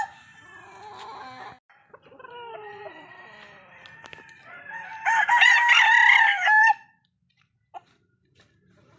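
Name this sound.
rooster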